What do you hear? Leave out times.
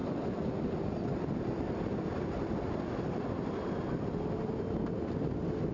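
Miniature ride-on tram running along narrow-gauge track: a steady rumble of wheels on rail with a motor whine that gently rises and falls in pitch as the speed changes.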